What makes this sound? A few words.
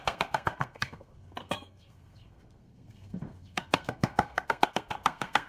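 nail gun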